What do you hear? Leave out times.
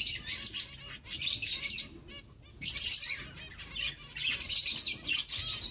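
A flock of zebra finches calling: many short, high chirps overlapping almost without pause.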